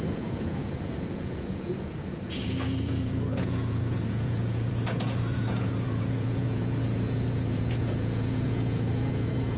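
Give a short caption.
Chikuho Electric Railway tram heard from the driver's cab while moving slowly.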